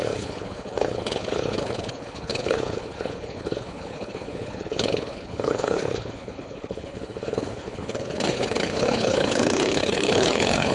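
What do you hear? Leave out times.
Husaberg FE570 single-cylinder four-stroke dirt bike engine, heard from on the bike.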